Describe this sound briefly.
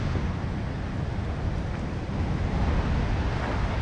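Wind buffeting the microphone over rushing river current: a steady low rumble with an even watery hiss.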